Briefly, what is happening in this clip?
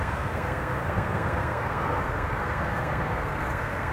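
Steady road noise of a car driving along a highway: tyres on the road surface and the engine running.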